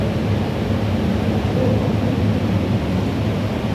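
Loud, steady rumbling noise with faint voices murmuring beneath it, about two seconds in.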